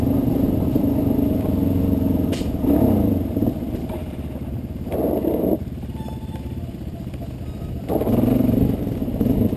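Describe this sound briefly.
Adventure motorcycle engine running while the bike is ridden over a gravel trail, recorded on the bike itself.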